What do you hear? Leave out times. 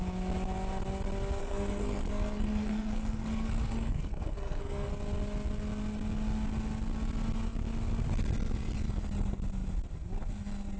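1967 Datsun 2000 roadster's four-cylinder race engine at racing speed, heard from the open cockpit.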